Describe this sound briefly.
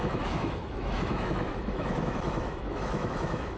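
Japanese level-crossing alarm ringing.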